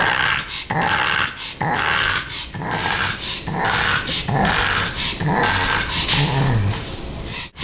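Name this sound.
dog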